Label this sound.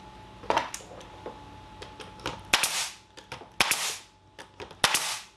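brad nailer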